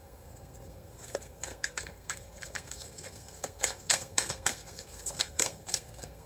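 Tarot cards being shuffled by hand: an irregular patter of sharp card clicks and snaps that starts about a second in and grows busier near the middle.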